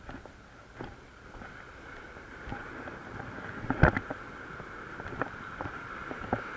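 Surf washing in over the sand around the legs, a steady hiss that swells toward the end, with scattered small clicks and one sharp knock about three and a half seconds in as the rod is swung back to cast.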